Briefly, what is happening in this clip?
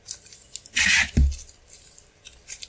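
Sticky black slime worked by hand, pressed, poked and stretched, giving sharp wet clicks and pops. They come in clusters.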